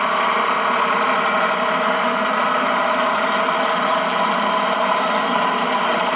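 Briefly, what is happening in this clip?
Ford tractor engine running steadily while powering a one-row International Harvester corn picker picking ear corn, engine and picker machinery sounding together.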